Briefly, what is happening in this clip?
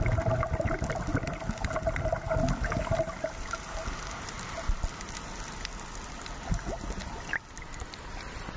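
Muffled underwater sound of scuba diving: a steady hum with hiss.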